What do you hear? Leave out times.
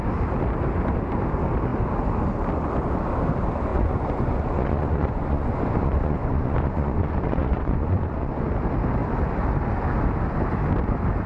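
Steady rushing wind noise on the microphone from riding a bicycle at speed, with car traffic running alongside.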